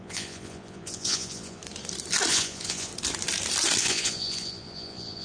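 Trading-card pack wrappers being torn open and crinkled: a few short rips and rustles, the loudest about two and three and a half seconds in. A faint, steady high tone comes in near the end.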